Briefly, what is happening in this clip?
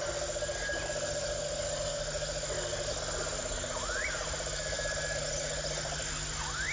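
Nature ambience of frogs and insects.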